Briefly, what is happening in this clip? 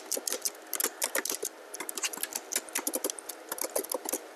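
Typing on a computer keyboard: a quick, uneven run of key clicks, about twenty keystrokes, as a short phrase is typed out.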